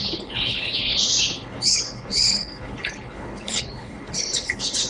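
Rice and fish curry being squished and mixed by hand on a steel plate, together with close-miked chewing: a string of short, wet squelches and smacks, several a second.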